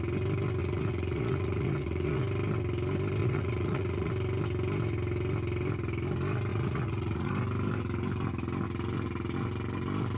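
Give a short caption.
1989 Mercury 100 two-stroke outboard motor running steadily at a fast idle of roughly 1200–1400 rpm, out of the water on its trailer.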